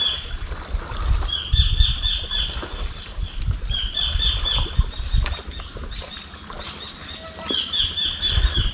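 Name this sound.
bird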